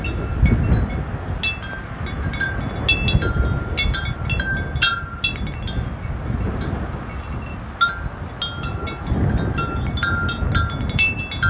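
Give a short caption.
Wind chimes ringing irregularly at a few fixed pitches as gusts stir them, with storm wind buffeting the microphone in surges.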